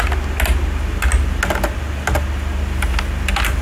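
Computer keyboard typing: about ten scattered, irregular keystroke clicks, over a steady low hum.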